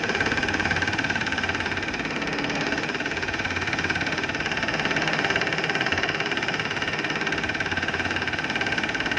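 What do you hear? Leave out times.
A fishing boat's diesel engine running steadily, an even, unbroken drone.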